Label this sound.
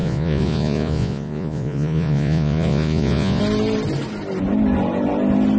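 car engine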